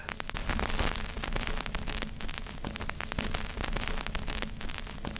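Crackling static: a steady hiss with a low hum, dotted with many irregular sharp clicks and pops.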